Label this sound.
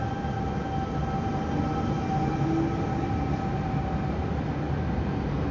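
train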